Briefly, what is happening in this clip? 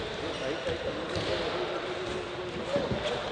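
Wrestlers drilling on gym mats: a continual run of thuds and slaps of bodies and feet hitting the mat, under indistinct voices.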